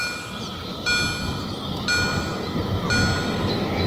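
Railway level crossing warning bell ringing, one stroke about every second, each ringing out before the next. A low rumble underneath grows louder.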